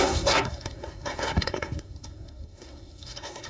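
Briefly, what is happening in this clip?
Handling noise from a handheld camera being moved and adjusted.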